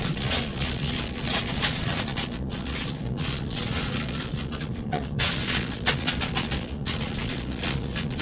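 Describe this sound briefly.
Light scraping of a wooden spoon stirring thick melted chocolate in a saucepan.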